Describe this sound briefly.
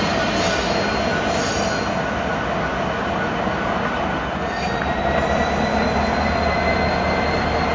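Norfolk Southern EMD SD70ACe diesel locomotives approaching slowly at the head of a freight train, engines running with a steady low rumble and a steady whine.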